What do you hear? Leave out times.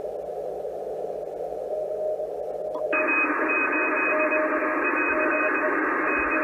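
ICOM IC-746 shortwave transceiver receiving in CW mode.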